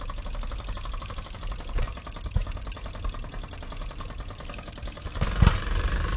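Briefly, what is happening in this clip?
Mamod model steam traction engine running and driving along, heard close up from on board: a steady mechanical chugging and rattle from its small single oscillating-cylinder engine and gearing.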